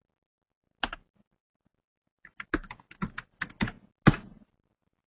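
Computer keyboard typing: a single keystroke about a second in, then a quick run of about ten keystrokes, the loudest near the end.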